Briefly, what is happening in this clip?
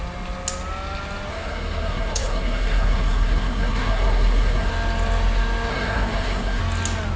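Small handheld electric fan whirring.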